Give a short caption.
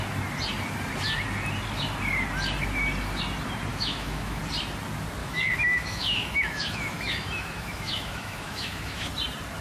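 Small birds chirping, with many short, quick calls scattered throughout, over a faint steady low hum.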